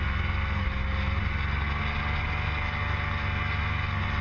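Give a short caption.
Motorcycle engine heard from on board at speed, its pitch climbing and falling slowly as the rider accelerates out of turns and rolls off for the next, over heavy wind rush on the microphone.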